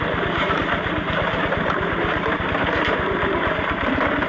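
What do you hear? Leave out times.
Small stationary engine running steadily with an even pulse. It belt-drives a rotating drum mill that tumbles ore rock to grind it.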